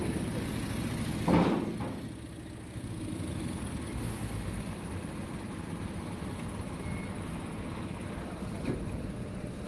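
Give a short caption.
Heavy truck diesel engine running steadily while a multi-axle low-loader trailer is manoeuvred.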